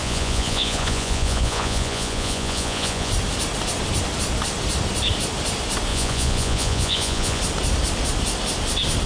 Traffic Sound, Birds singing
Zoom H2n MS+XY
Hualien County, Taiwan